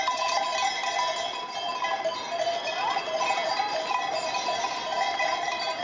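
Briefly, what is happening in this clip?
Several cowbells worn by a herd of Galloway cattle, clanking and jangling irregularly and without a break as the animals walk.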